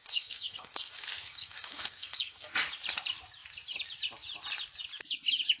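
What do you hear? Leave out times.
Chicks cheeping continuously in quick, high, falling peeps.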